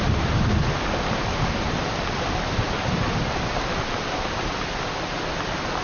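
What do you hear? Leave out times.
Steady rain with low rolls of thunder.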